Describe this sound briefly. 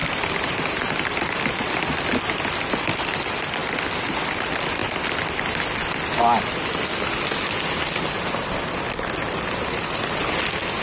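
Steady rain falling on forest vegetation, a continuous hiss made of many small drop hits.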